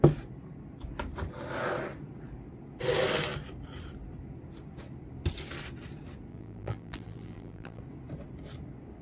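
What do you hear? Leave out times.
Scattered light knocks and clicks with a couple of brief rustling scrapes, typical of objects being handled by hand.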